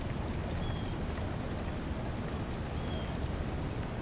Urban Rain 02
Light rain recorded from an upstairs window facing an alley in an urban city environment.
field-recording, rain, storm, urban, weather